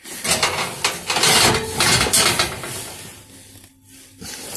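Close-up knocks, clicks and scraping, mostly in the first half, as a hand grips and works the control knob of an RV propane oven.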